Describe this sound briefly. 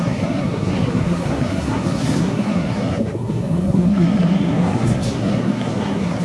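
Airport terminal ambience.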